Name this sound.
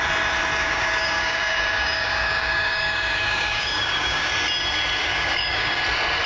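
model train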